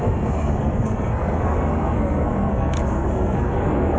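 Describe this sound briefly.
Wind buffeting the microphones of an Insta360 One X2 360 camera on a moving bicycle, a steady low rumble.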